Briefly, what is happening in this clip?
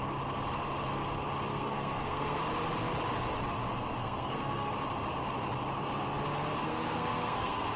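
Polaris Indy 440 snowmobile's two-stroke twin engine running loud and steady while riding, its pitch rising and falling several times as the throttle is worked.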